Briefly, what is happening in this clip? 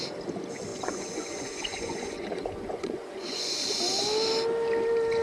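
Scuba diver breathing through a demand regulator underwater, with hissing inhalations and bubbly noise between them. Late on, a steady humming tone comes in, rises slightly and holds.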